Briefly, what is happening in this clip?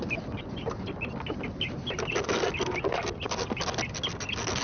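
Hand tool tightening the nuts that hold the plastic engine cover on a Kohler Courage lawn-mower engine.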